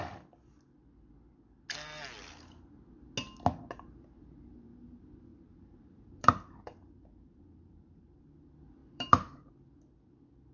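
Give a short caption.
Immersion (stick) blender running in a glass measuring jug of garlic, lemon juice and oil, whipping it into a thick garlic-cream emulsion.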